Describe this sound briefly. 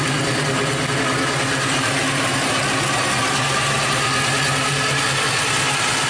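1965 Chevrolet C10 custom pickup's engine running at idle through its dual exhaust as the truck rolls slowly, a steady low exhaust note.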